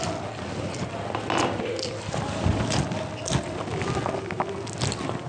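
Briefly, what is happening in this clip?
A hand kneading and mixing rice with mashed vorta on a metal plate: soft squishing with scattered sharp clicks of fingers against the plate.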